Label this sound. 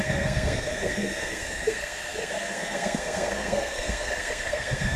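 scuba bubbles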